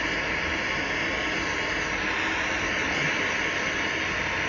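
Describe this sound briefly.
Express hot air gun Cat. No. 4600 running steadily: the even, fairly high hiss of its fan blowing air through the nozzle, with no change in pitch or level.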